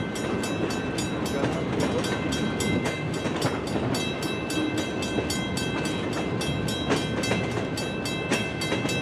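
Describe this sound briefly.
Freight cars of a long train rolling past a level crossing with steady wheel rumble and clatter over the rails, under a level-crossing bell ringing.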